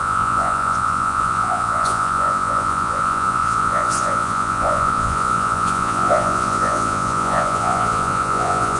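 Massed chorus of Brood II periodical cicadas (Magicicada): a steady drone held at one pitch without a break, with faint short chirps beneath it.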